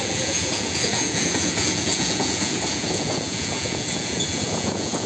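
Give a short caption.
Long freight train of covered boxcar wagons rolling past close by: a steady rumble with the continuous clatter of wheels over the rails.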